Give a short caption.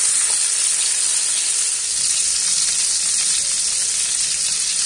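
Mutton sausages sizzling steadily as they fry in their own fat in a pan, a high, even hiss, with a few soft knocks as tongs turn them.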